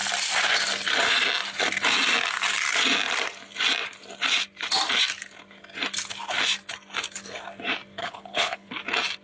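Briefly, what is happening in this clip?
Fingers scraping and crumbling thick freezer frost: rapid, irregular crunchy scrapes and crackles, stroke after stroke.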